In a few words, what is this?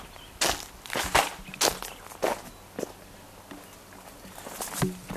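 footsteps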